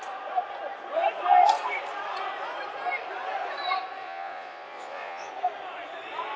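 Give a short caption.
Many voices of players and spectators chatting in a gymnasium, with dodgeballs now and then bouncing on the hardwood court.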